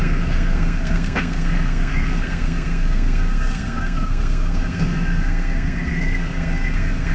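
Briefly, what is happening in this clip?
Fishing boat's engine running steadily, with sharp knocks now and then as skipjack tuna are jerked out of the water on poles and land on the deck.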